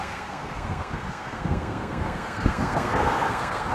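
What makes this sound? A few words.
wind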